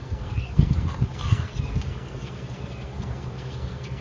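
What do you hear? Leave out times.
A flock of gulls calling, with short scattered calls, over a steady low hum.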